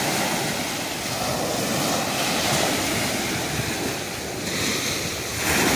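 Ocean surf breaking and washing along the shore rocks, a steady rushing that swells louder about five seconds in, with wind buffeting the microphone.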